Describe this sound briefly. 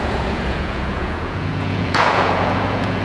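Jeep Wrangler driving up a gravel driveway and stopping, its engine running and its tyres crunching on the gravel, louder as it approaches and dying down as it halts.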